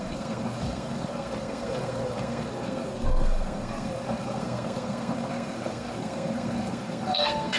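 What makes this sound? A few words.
spoon in pot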